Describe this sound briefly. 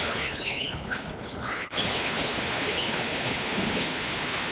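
Many short bird chirps and calls from several birds over a steady outdoor hiss.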